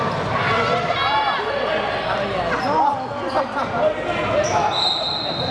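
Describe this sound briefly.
Basketball dribbled on a hardwood gym floor during a game, under a constant mix of spectators' voices.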